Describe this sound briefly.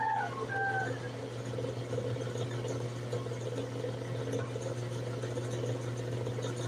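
A steady low mechanical hum.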